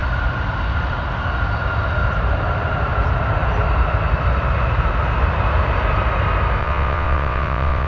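Boeing 777-200ER jet engines after touchdown: a steady low rumble with a high whine that slowly drops in pitch as the airliner slows on the runway.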